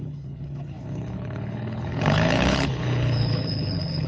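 Chopper motorcycle engine rising in pitch as the bike accelerates, with a short, loud burst of throttle about two seconds in, then running steadily.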